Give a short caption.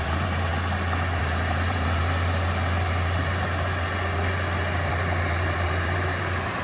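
Mitsubishi BD2F bulldozer's diesel engine running steadily, its low drone shifting slightly in pitch a few times.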